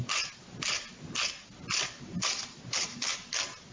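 Very dry, brittle fallen leaves rubbed together in the hands: a faint, crisp rustling in short strokes, about three a second.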